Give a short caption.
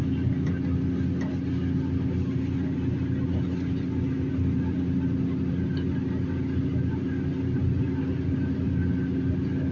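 Steady low rumbling hum at a kitchen stove while a pan of chicken stew steams, with a few steady tones in it and no change throughout.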